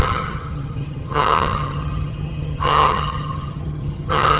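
A woman exhaling sharply, four times at about one-and-a-half-second intervals, once with each crunch of a dumbbell toe-tap exercise.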